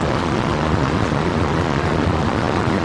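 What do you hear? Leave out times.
Stream water rushing and splashing over and between granite boulders, a steady, even rush of running water.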